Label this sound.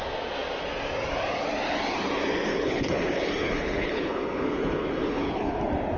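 car hood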